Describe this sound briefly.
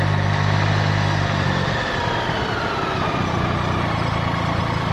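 Car engine running at low speed.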